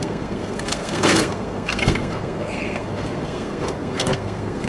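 Junk being shifted and rummaged through by hand: a few scattered clunks and scrapes, the loudest about one and a half seconds in, over a low steady hum.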